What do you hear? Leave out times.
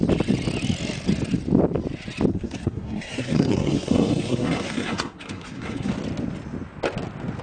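Traxxas E-Maxx electric RC monster truck driving on grass.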